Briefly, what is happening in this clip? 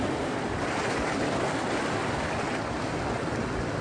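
Sea waves washing in with wind buffeting the microphone.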